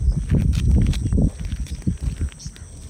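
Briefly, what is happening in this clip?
An animal calling several times, each call short with a wavering pitch.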